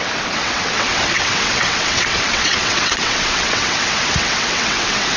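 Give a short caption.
Steady rushing ambient noise, like running water.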